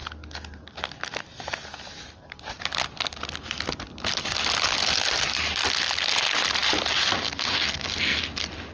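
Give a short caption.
Plastic packaging of a fidget toy set crinkling and tearing as it is unboxed.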